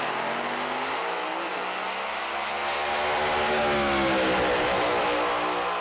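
Supercharged V8 drag racing Holden Commodore ute at full throttle on a quarter-mile pass, loud throughout. Its note dips once about one and a half seconds in, then climbs and holds high. It stops abruptly at the very end.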